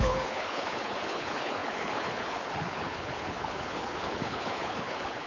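Steady rushing wash of sea waves.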